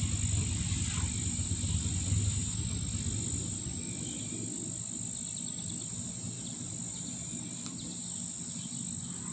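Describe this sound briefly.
Outdoor background noise with a steady low hum like a distant engine or traffic, and a constant thin high-pitched whine.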